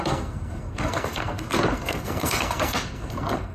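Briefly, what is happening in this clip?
Hand rummaging in a kraft paper shopping bag.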